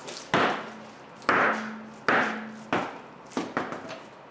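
A rubber mallet strikes a rusted-on steel wheel three hard blows, about a second apart, to break it free from the hub; the last two blows leave a brief ring. A few lighter knocks follow as the loosened wheel comes off.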